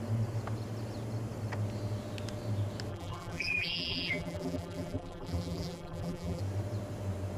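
Red-breasted nuthatch giving one nasal, buzzy call about three and a half seconds in, preceded by a few faint high chirps. A low steady hum runs underneath.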